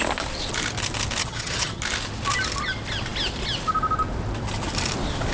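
Leaves and branches rustling with scattered clicks and knocks, with a quick run of short, high, falling chirps near the middle followed by a brief row of five even pips, over a steady low rumble.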